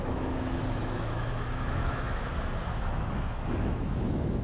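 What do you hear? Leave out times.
Car driving slowly: a steady low rumble of engine and road noise.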